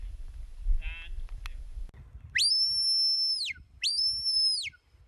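Wind rumble on the microphone with a sheep bleating, then two shepherd's whistle commands to a working sheepdog, each a high note that rises, holds and falls away, the second shorter. The whistle is a signal meaning go to the right.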